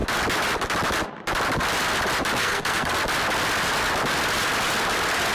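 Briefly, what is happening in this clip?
A 100,000-shot roll of Chinese firecrackers going off in a loud, continuous rapid-fire crackle of bangs.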